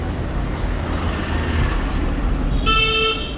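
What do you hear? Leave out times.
Steady street traffic rumble.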